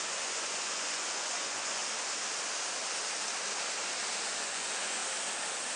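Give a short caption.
Horcones River water rushing over granite boulders and small falls: a steady, even rush with no breaks.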